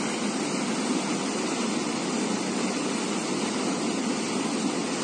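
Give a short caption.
Steady rush of churning water pouring through the opened sluice gate of a river dam.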